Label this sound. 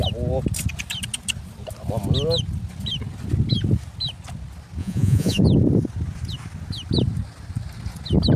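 wire handling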